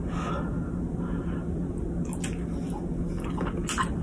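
A person chewing a mouthful of cheesy tteokbokki (Korean rice cakes in sauce), with soft wet mouth sounds and a few faint clicks in the second half.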